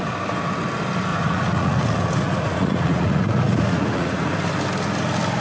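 Pickup plow truck's engine running as it drives along a snowy street: a low, steady engine hum that swells a little in the middle, over a steady background hiss.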